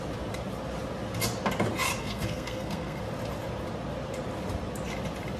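Light plastic clicks and knocks from handling and plugging together linkable LED tube light fixtures, with a cluster of clicks about one to two seconds in and a few lighter ticks later, over steady background noise.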